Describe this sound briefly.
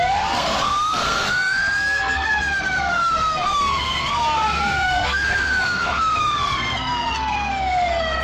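Fire engine sirens sounding together as the trucks pass.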